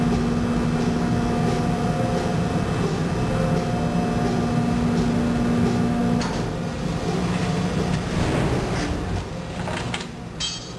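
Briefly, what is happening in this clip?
Injection molding machine running a stack mold through its cycle.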